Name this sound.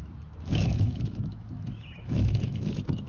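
windscreen wiper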